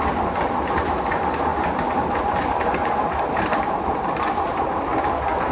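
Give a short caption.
Gauge 1 model train running on the track: a steady rolling whir with faint clicks of the wheels over the rails.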